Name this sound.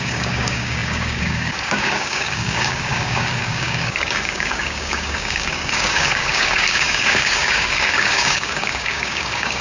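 frying food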